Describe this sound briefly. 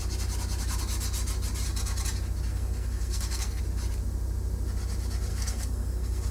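Water-based felt-tip marker rubbing back and forth over a polystyrene foam tray, coloring in a large area in runs of quick strokes with short pauses, over a steady low hum.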